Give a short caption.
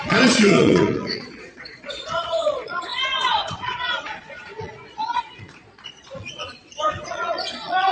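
Basketball game sound in a gym: indistinct shouting and chatter from players and spectators over a basketball being dribbled on the hardwood court.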